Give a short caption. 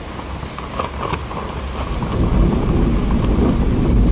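Wind gusting over the microphone.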